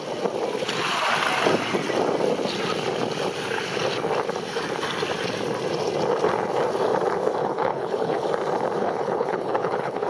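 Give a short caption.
Steady wind buffeting the microphone over open sea water, with the wash of waves.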